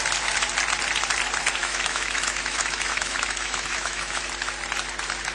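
Large crowd applauding, many hands clapping together, easing off a little toward the end.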